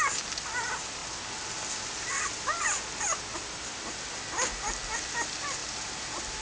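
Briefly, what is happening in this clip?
Newborn Dalmatian puppies squeaking and whimpering while they nurse.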